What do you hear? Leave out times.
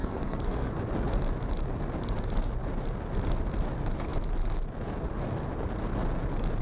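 Wind rushing over the microphone with engine and road noise while riding a motorcycle.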